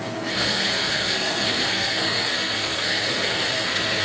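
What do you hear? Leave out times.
Hardinge T42 CNC lathe running.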